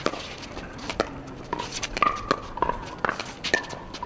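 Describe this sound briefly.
Pickleball paddles hitting a plastic ball in a long rally.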